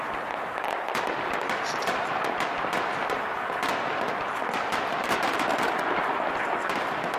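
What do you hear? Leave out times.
Aerial firework shells bursting one after another: sharp bangs and cracks in quick succession over a continuous crackling rush.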